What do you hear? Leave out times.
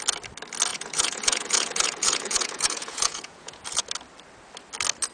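Singer 12K hand-crank sewing machine stitching through denim.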